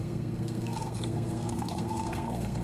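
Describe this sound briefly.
Wire whisk beating yogurt in a ceramic bowl: wet squelching with rapid clicks of the wires against the bowl, over a steady low hum.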